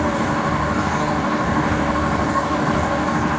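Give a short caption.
MAN diesel railcar's engine idling steadily while the train stands at the platform: an even drone with several constant tones.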